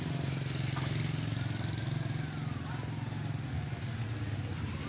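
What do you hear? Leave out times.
Motor vehicle engines passing, the noise swelling and fading several times.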